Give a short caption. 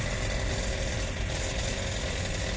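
Diesel locomotive engine running steadily with a low rumble.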